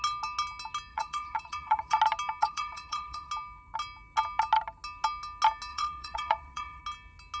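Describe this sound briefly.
Metal livestock bells worn by grazing water buffalo, clanking irregularly in runs of strokes with short pauses as the animals move their heads, each ringing at the same few pitches.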